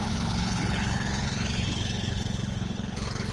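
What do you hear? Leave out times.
Riding lawn tractor's small engine running steadily as it drives up.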